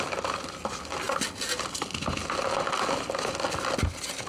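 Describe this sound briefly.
A block of reformed, dyed gym chalk being crushed and crumbled by hand: dry, irregular crunching and crackling, with crumbs and powder falling into a plastic basin.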